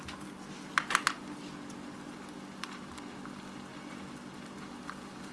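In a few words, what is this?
plastic cup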